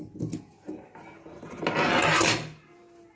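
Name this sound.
sewing machine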